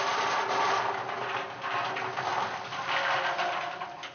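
Green peanuts in the shell pouring from a mesh sack into the perforated metal basket of a crawfish boiling pot: a steady, dense rattle of shells on metal that thins out near the end as the sack empties.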